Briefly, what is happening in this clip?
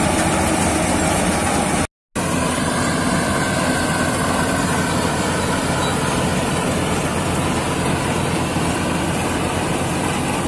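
Combine harvester running steadily while cutting wheat: a continuous drone of engine and threshing machinery.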